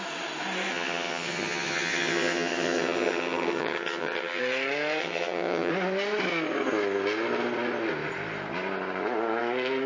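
Hyundai i20 WRC rally car's turbocharged four-cylinder engine at high revs, growing louder over the first few seconds as it approaches, then the revs dip and climb repeatedly as the driver comes on and off the throttle through a hairpin, with scattered sharp cracks.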